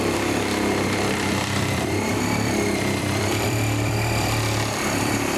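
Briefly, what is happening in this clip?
Motor of a homemade battery-powered power tool running steadily under load as it works into a door, its whine wavering slightly in pitch over a low hum.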